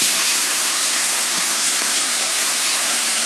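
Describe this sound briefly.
Small woodland brook running over stones: a steady rush of water.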